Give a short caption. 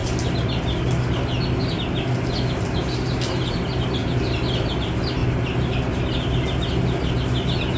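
A flock of young chicks peeping: many short, high peeps overlapping without a break, over a steady low hum.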